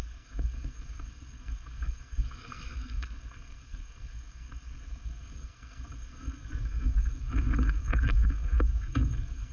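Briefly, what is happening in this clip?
Sounds of a fishing kayak on the water: a steady low rumble.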